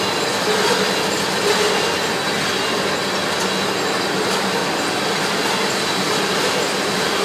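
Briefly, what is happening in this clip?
Freight train of loaded oil tank cars rolling past at close range: a steady rumble and rattle of steel wheels on rail. A thin, high, steady tone runs over it throughout.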